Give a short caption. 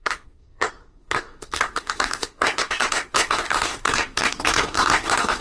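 A slow clap.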